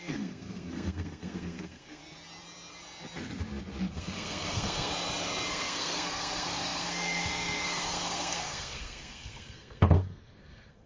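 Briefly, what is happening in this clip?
Electric straight grinder from Lidl running with a burr that carves olive wood: a high whine that dips and recovers in pitch as the burr bites.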